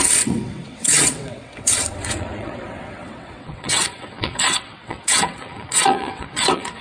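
Socket ratchet clicking in short bursts as it backs out a bolt, with a few scattered strokes at first and then a steady run of strokes about two-thirds of a second apart in the second half.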